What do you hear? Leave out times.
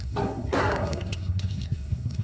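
Die-cast toy cars clattering against each other and a metal basin as a hand rummages through them: a few rattling bursts.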